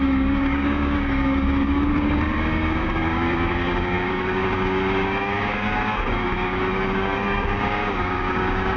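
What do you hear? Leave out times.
BMW S1000RR's inline-four engine running hard at high revs on track, heard from a camera mounted on the bike. Its note rises and falls gently with the riding, over a steady rush of wind on the microphone.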